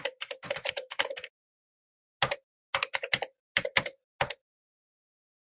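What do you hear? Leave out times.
Typing on a computer keyboard.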